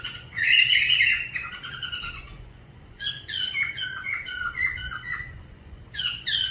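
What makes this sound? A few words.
parrot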